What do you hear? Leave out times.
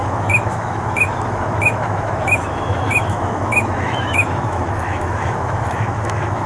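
Drake green-winged teal calling.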